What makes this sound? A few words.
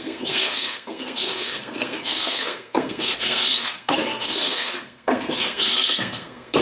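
wood scraper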